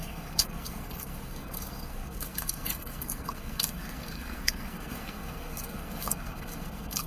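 A person chewing a bite of KFC Original Recipe fried chicken, with small irregular wet clicks and crackles, over a steady low hum in the car.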